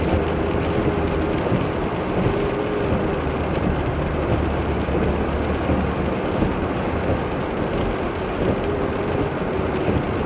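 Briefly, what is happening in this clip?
Steady car-interior driving noise on a wet road: engine hum and tyre noise on wet asphalt, heard from inside the cabin.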